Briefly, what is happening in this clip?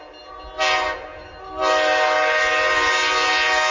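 Diesel locomotive's multi-chime air horn sounding a chord of several steady notes: two short blasts.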